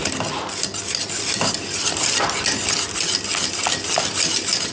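Wire whisk stirring thick béchamel sauce in a stainless steel pot, its wires scraping and clicking against the metal in quick, irregular strokes.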